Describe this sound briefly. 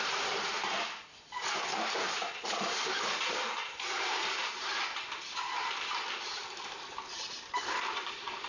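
Tamiya TL-01 radio-controlled truck's 540 brushed electric motor and gearbox whining in repeated bursts as the throttle is opened and released, its big tyres running on a tile floor.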